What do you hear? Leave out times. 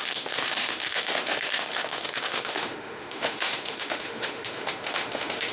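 A vinyl skin sheet on its paper backing being slid out of a clear plastic sleeve and handled.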